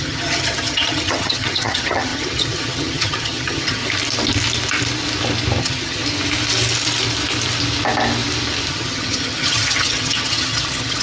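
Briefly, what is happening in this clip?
Vegetable tikkis (grated bottle gourd and potato patties) shallow-frying in hot mustard oil on a low flame.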